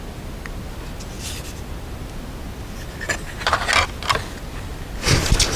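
Handling noise of a small battery-powered camera being gripped and moved: fingers click and scrape against its plastic case, with a few sharp clicks about four seconds in. Near the end, as the camera is turned round, a cluster of scrapes ends in a dull thump.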